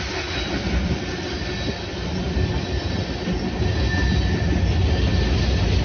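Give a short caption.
Freight cars rolling past on steel wheels: a heavy rumble with clacks over the rail joints and a faint thin squeal from the wheels.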